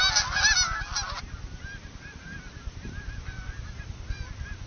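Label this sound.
geese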